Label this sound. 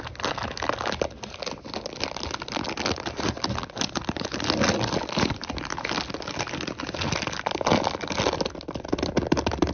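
magnetic pebbles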